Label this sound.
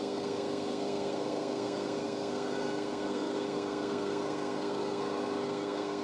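air compressor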